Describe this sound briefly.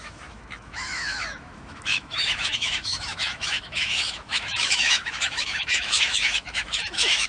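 A flock of black-headed gulls calling over one another in a steady din of harsh cries and squawks while being fed.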